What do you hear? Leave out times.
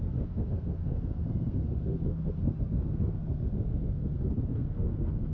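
Kawasaki ZX-10R's inline-four engine running at a steady cruise under heavy wind rush on the microphone.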